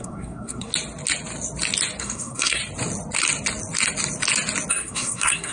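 Hand-turned pepper mill grinding peppercorns, a run of short grinding strokes about two a second.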